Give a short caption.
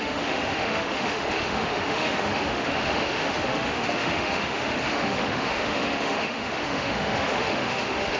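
Steady rain falling on garden foliage and paving, an even, unbroken wash of sound.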